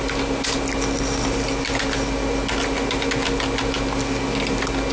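Keys being pressed on a computer keyboard: an irregular run of light clicks, some in quick little bursts, over a faint steady low hum.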